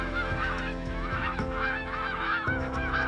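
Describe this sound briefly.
A flock of white domestic geese honking and cackling continuously, many rapid overlapping calls.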